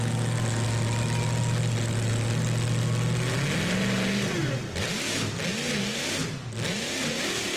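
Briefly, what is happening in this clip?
Pulling vehicle's engine revving hard: it runs steady, wavers as the throttle comes and goes.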